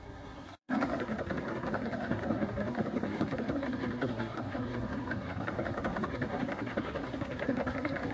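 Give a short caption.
A large truck's diesel engine runs steadily at moderate level.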